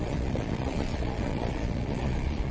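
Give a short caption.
An LHB passenger coach running at speed, heard from its open doorway: a steady loud rumble of wheels on rail with irregular clickety-clack knocks over rail joints, and rushing air.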